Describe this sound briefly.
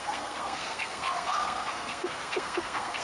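A black-and-tan dog panting close to the microphone.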